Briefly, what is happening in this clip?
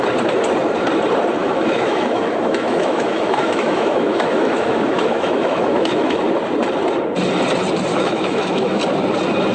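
Opicina tram running along its track, heard from aboard: steady wheel-on-rail rumble with rail clatter and a steady hum.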